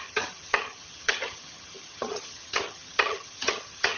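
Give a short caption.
Metal spoon scraping and knocking against a square nonstick pan as pork cubes and minced garlic are stirred, over a steady sizzle of the garlic browning in fat rendered from the pork.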